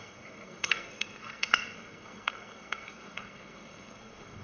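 Metal spoon clinking against a mixing bowl: a few sharp clinks about a second in, then fainter taps as the spoon works melted ghee into the dry dough mixture.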